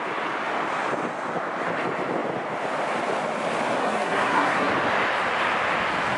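Highway traffic passing close by: steady tyre and engine noise that swells as a vehicle goes past about four and a half seconds in, with wind on the microphone.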